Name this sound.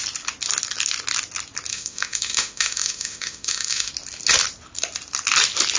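plastic packet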